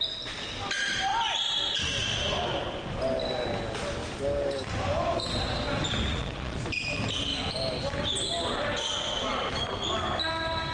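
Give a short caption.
Basketball being dribbled on a gym's hardwood court, with sneakers squeaking in many short high chirps and players' voices, all echoing in the large hall.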